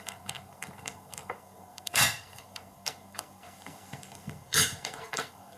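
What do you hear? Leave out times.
Plastic K'nex rods and connectors clicking and snapping together as pieces are fitted, with light knocks of pieces on a wooden tabletop. Scattered sharp clicks.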